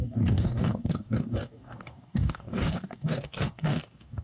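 Young macaques screeching and squealing in a rapid series of short, harsh cries during a scuffle.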